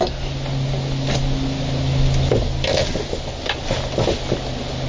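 Scattered clicks and knocks, about half a dozen, from hands handling wiring cables and plastic fittings at an outboard motor's cowling, over a steady low hum.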